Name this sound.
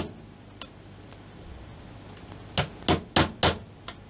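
pliers tapping blade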